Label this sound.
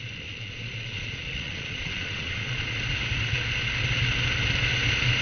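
motorcycle engine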